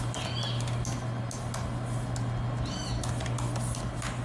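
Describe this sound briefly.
Light irregular clicks, like typing or tapping.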